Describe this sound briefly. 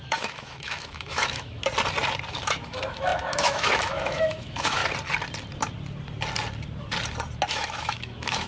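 Hands tossing crab pieces and shredded vegetables in a stainless steel bowl.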